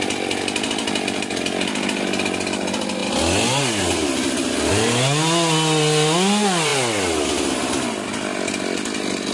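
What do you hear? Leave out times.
Stihl MS 441 C two-stroke chainsaw running while cutting up a fallen tree's wood. Its engine speed swings up and down again and again as the throttle is squeezed and eased, in three spells of revving.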